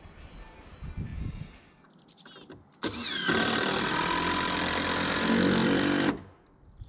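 An electric power saw starts, spins up and runs for about three seconds, then cuts off. A single sharp knock follows near the end.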